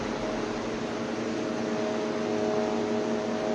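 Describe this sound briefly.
A steady mechanical hum made of several held tones over a constant hiss, unchanging throughout, like an engine or motor running at a distance.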